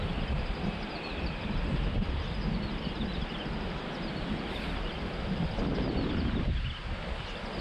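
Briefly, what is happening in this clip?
Wind buffeting the microphone over the steady rush of a shallow, rocky river, swelling and easing in uneven gusts.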